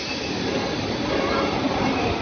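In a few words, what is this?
air brakes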